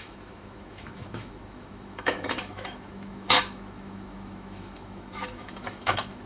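Irregular small clicks and taps of metal tweezers and plastic parts as a PS5 DualSense controller is taken apart, the sharpest click a little past halfway.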